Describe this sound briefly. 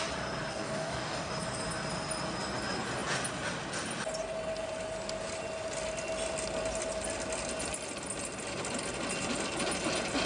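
Pillar drill press boring through steel hub lock nut plates: the motor runs with a steady tone while the bit cuts, with steel chips clicking and rattling.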